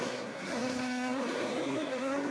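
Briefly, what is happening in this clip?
Lifted mud truck engines revving hard under load while churning through deep mud.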